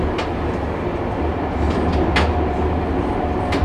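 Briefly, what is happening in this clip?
Nockebybanan light-rail train running, heard from on board.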